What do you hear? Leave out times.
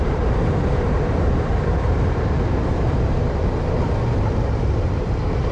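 Steady road noise from a moving bicycle.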